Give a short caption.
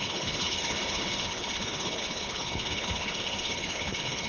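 Hitachi Package Bebicon 7.5 kW (10 hp) air compressor running steadily: an even mechanical noise with several constant high tones held throughout.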